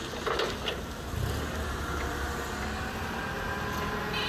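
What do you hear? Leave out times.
Propane-fuelled engine of a Yale GLP050 forklift running as the truck drives about.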